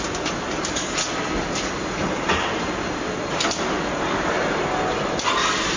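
Car assembly line ambience: a steady factory hum with scattered clicks and knocks of tools and parts, and a short hiss near the end.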